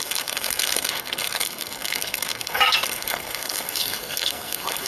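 Thin plastic film crinkling and crackling as it is handled and lifted off the top of a beehive, densest in the first half. A brief high tone sounds about halfway through.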